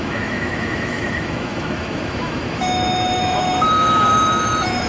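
Metro train door-closing warning chime: two tones, one low and one high, alternating about once a second, starting about halfway through, over the steady hum of the stationary train car.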